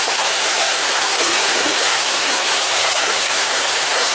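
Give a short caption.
Waterfall water rushing and splashing over rocks, a steady hiss.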